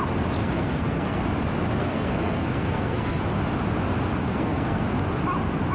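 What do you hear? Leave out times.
Steady wash of water and wind noise by open water.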